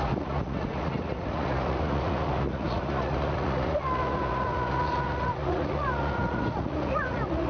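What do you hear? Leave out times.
Ferry's engine running steadily, a constant low hum under the rush of wind and water along the hull.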